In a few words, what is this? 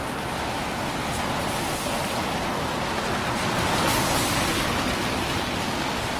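car traffic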